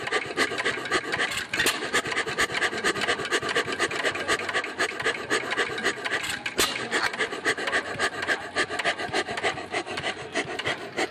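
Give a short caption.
Foos Junior 4 hp hit-and-miss engine running.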